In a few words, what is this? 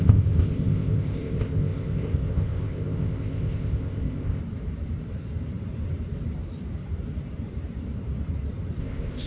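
ambient rumble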